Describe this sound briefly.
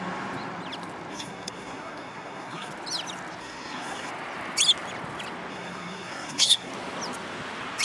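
Eurasian tree sparrows giving short, sharp chirps, scattered singly and in pairs.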